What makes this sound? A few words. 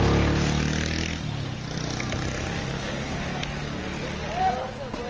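vehicle engine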